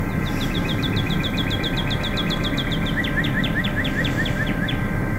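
A small songbird singing a rapid trill of short down-slurred notes, about ten a second, that changes near the middle into a slower series of lower notes and stops a little before the end, over steady low background noise.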